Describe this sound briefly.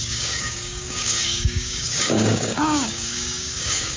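Battery-powered weed eater with a cutting blade running, its motor whine wavering and dipping in pitch over a steady hiss.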